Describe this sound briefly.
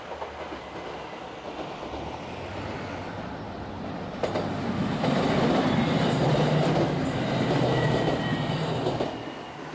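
Three-car KiHa 189 diesel limited express train approaching and passing, its diesel engines running with a steady low hum and its wheels clicking over the rail joints.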